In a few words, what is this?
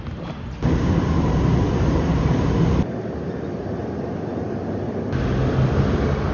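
vehicle traffic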